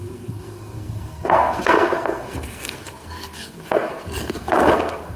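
Small hard objects clicking and knocking together as they are handled in a small box, four or so sharp knocks spread over the second half.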